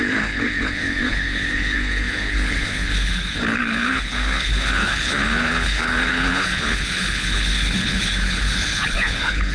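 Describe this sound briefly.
Kawasaki KX250F four-stroke single-cylinder dirt bike engine under way, its pitch rising and falling over and over as the throttle is worked.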